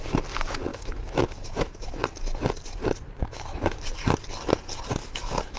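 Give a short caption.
Shaved ice being chewed and scooped with a metal spoon, close-miked.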